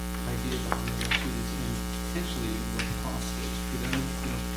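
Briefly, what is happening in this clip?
Steady electrical mains hum with a ladder of overtones, with faint indistinct low talk underneath and a few sharp small clicks.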